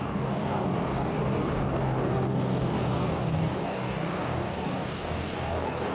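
A motor vehicle's engine running close by, growing louder until about two and a half seconds in and then dropping suddenly a second later to a lower steady drone.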